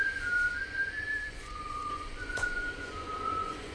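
A person whistling softly, a slow string of single held notes that step up and down in pitch. A brief click sounds about two and a half seconds in.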